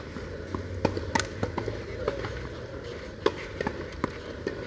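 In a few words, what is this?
tennis ball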